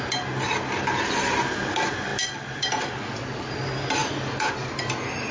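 A steel spoon stirring coconut milk into cooked pineapple in a metal pot. It clinks and scrapes against the pot in irregular clicks.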